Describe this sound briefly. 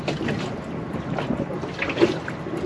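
Water lapping and slapping against the hull of a small boat, with wind buffeting the microphone.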